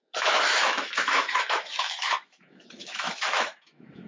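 Plastic packaging of fishing lures (spinnerbaits) crinkling and rustling as it is handled, in two stretches, the second shorter and quieter.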